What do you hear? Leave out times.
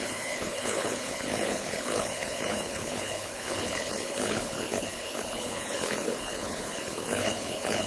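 Electric hand mixer running steadily, its beaters whipping buttercream in a plastic bowl, with a constant high motor whine and frequent clicks of the beaters knocking against the bowl.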